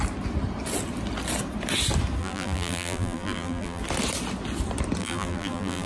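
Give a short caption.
Mint M&M's being chewed, the candy shells cracking and crunching in irregular clusters of crisp snaps.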